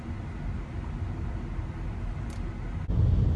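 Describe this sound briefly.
A car driving, heard from inside: a steady low road and engine rumble.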